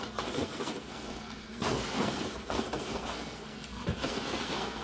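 Polystyrene shipping peanuts and plastic wrapping rustling and crinkling as hands rummage through a cardboard box, with a few sharper crackles along the way.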